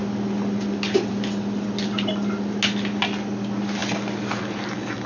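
A spoon stirring thick cake batter in a plastic bowl: faint wet squishes and scattered light clicks of the spoon against the bowl, over a steady low hum.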